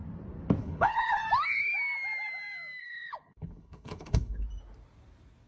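A sharp knock, then a long high-pitched scream that rises and holds for about two seconds. A door bangs a couple of times about four seconds in.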